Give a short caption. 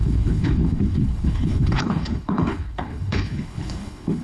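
Irregular short metallic clicks and taps of a small hex key working the bolts of a roof-rack bracket, the key being taken out and re-seated every part-turn. Under them runs a steady low rumble.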